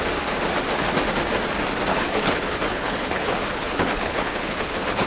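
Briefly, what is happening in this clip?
Steady rushing background noise with a strong high hiss and scattered faint ticks.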